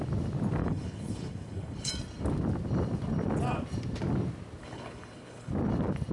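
Indistinct voices, with wind buffeting the microphone in irregular low rumbles.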